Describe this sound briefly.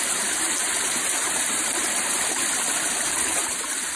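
Water running down a wet rock face in a small cascade: a faint, steady rushing and splashing.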